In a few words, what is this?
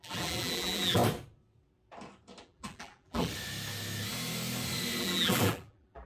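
drill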